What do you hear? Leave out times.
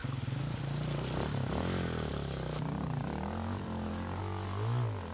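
RPS Hawk 250cc dual-sport motorcycle's single-cylinder engine revving up and down over and over as it is ridden along a creek bank and through the water.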